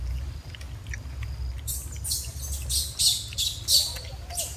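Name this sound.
chirping animal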